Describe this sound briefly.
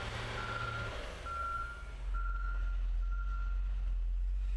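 John Deere wheel loader's diesel engine working in deep snow, revving up and down as it pushes and shifts direction.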